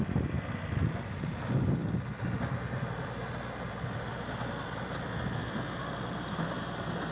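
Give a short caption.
Four-wheel-drive farm tractor's diesel engine running steadily while it pulls a disc plough through the soil.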